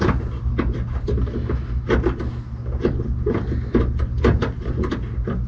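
Small irregular clicks and taps of metal hardware: the new tailgate check arm and its bolt being handled and lined up on a Jeep Wrangler JK tailgate. A steady low hum runs underneath.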